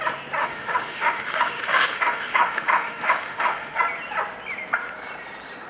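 Male wild turkeys calling in strut: a run of sharp, evenly spaced gobbling notes, about three a second, for the first four to five seconds before they fade out.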